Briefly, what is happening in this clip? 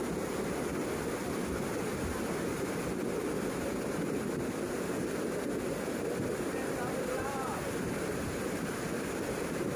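Muddy floodwater of a river in flash flood rushing past in a steady, heavy torrent.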